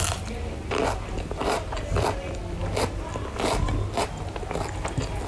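Close-up crunching of raw cucumber being bitten and chewed: seven crisp crunches, each under a second apart, then quieter chewing near the end.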